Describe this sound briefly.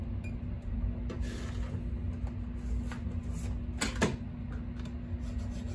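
Hands working on an electric guitar at the headstock: light rubbing and scattered small clicks.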